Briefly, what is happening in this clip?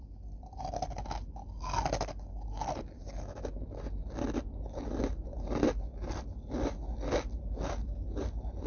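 Crunchy bites and close-up chewing of a fried rengginang, a glutinous rice cracker.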